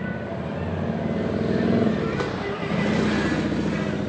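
Engine noise of a nearby motor vehicle, a steady hum that swells to its loudest about two to three seconds in and then eases off.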